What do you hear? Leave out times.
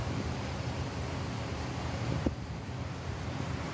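Steady traffic and engine hum heard from a car creeping along in slow city traffic.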